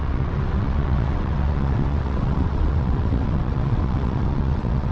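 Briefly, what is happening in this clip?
Car being driven: steady road and tyre noise with a low engine rumble.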